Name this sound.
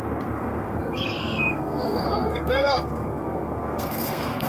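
background rumble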